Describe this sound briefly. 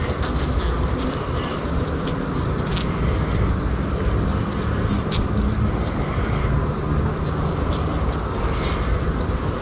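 A mass of honey bees buzzing close up in a steady hum from a brood frame and open hive box; the hum swells and fades a little.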